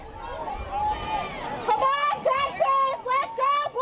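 High-pitched voices shouting, turning in the second half into a rapid run of short, evenly repeated calls, about two or three a second, like a chant.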